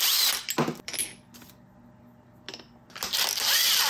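Cordless impact wrench running a nut onto a differential flange shaft in two short trigger pulls. Its motor whirs up and winds down near the start, and again from about three seconds in. A couple of knocks of metal on metal fall in the pause between. The nut is only run on far enough to push the flange on; it is not yet torqued.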